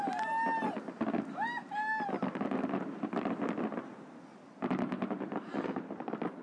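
Fireworks display popping and crackling over the chatter of a crowd, with a few short rising-and-falling whistles near the start and about one and a half seconds in.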